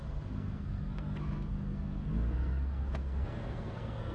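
An engine running steadily with a low hum. Its tone shifts about two and a half seconds in, and the deepest part drops away about a second later.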